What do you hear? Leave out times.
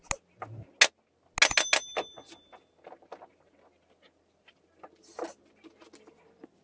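Pneumatic upholstery staple gun firing staples into a sofa's wooden frame.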